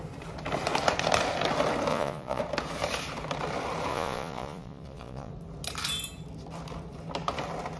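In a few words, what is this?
plastic bag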